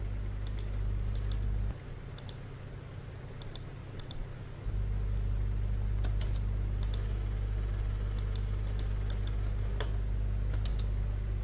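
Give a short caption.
Scattered clicks of a computer keyboard and mouse, singly and in quick little runs, as drawing commands are entered.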